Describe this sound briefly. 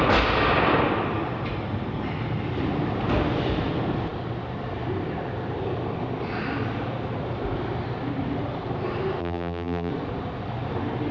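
Weight-room sounds during a heavy barbell bench press set.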